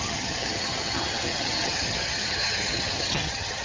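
Steady hiss and low hum of construction-site background noise, with a single sharp knock about three seconds in.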